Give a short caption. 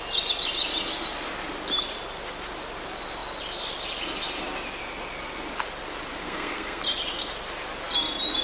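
Several small birds singing and calling.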